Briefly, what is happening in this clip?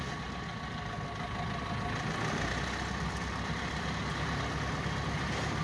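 Ercoupe's piston engine and propeller running at low power during the landing roll-out, heard from inside the cockpit.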